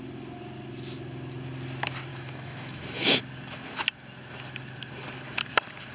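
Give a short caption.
A steady low mechanical hum.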